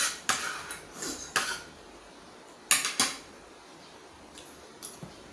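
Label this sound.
cutlery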